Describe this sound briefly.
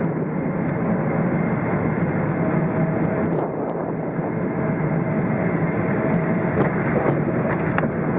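Steady roar of a Boeing 777-300ER's GE90-115B engines and airflow, heard from inside the passenger cabin during the low final approach.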